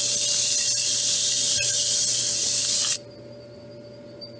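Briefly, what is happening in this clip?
Marinated Korean BBQ ribs sizzling on a hot kamado grill grate over charcoal.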